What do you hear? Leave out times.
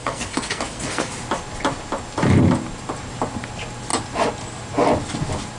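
Basenji puppies' claws clicking irregularly on a hardwood floor as they walk and play, with a couple of louder rustling bursts.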